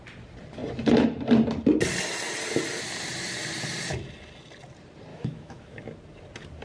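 Bathroom tap running into the plastic water tank of a Canopy humidifier for about two seconds and then shut off abruptly. A few knocks of the tank being handled come just before, and small plastic clicks of the cap follow.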